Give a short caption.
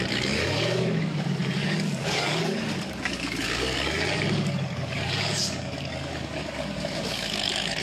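Off-road buggy's engine revving unevenly, rising and falling in pitch, as it climbs a steep dirt slope.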